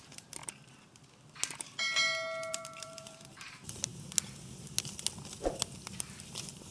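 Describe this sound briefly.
Wood fire crackling in a brick wood-stove firebox, a dense run of sharp pops and snaps over a low rush of burning.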